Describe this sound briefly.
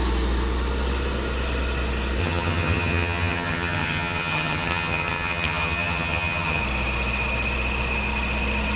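LKT 81 Turbo forestry skidder's turbocharged diesel engine running loud and steady as it drags a load of oak logs.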